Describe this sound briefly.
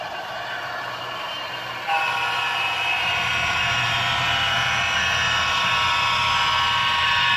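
Sound of HO scale model BNSF GE GEVO diesel locomotives.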